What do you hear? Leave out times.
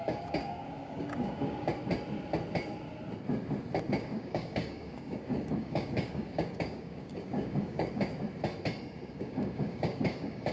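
Electric commuter train running past close by, its wheels clicking rapidly and evenly over the rail joints over a steady rumble.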